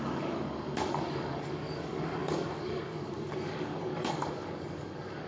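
Tennis balls struck by rackets and bouncing on a hard court during a rally: sharp pops roughly every one and a half seconds, the loudest about three and a half seconds in, over a steady background hum.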